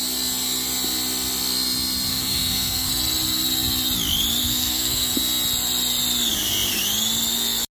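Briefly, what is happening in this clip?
Compressed air hissing and whistling through an air filter cleaner wand as it blasts dust out of a tractor's outer air filter element.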